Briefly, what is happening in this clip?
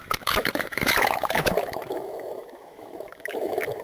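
Muffled gurgling and sloshing of pool water heard through a submerged camera, with sharp knocks now and then.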